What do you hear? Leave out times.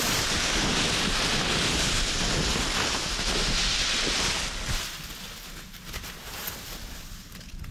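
Wind rustling through dry grass and reeds around a ground-level trail camera, with low wind rumble on its microphone.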